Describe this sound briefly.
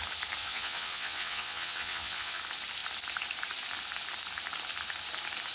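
Batter-coated fish pieces deep-frying in very hot oil in an iron karahi.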